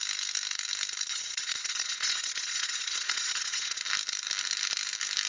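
A microwave-oven transformer's high-voltage arc crackles steadily through wet iron sand between the electrodes in a mug. It is extremely loud, like a MIG welding arc, with a steady low hum underneath.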